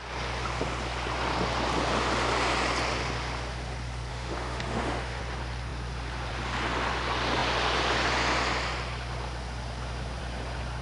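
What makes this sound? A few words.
waves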